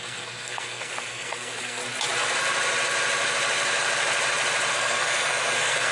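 Pfaff 1222 sewing machine driven by its brushed AC motor, starting up and speeding up with a few sharp clicks, the sharpest about two seconds in. It then runs steady and louder at full speed, with a faint whine over the hum. The motor's commutator was cleaned up and the motor is working properly under load.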